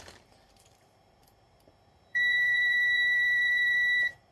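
Mestek DM91 multimeter's continuity buzzer giving one steady, high-pitched beep about two seconds long, starting a couple of seconds in. It signals continuity between the live pin of the mains plug and the wire that the meter's live test had picked out as hot.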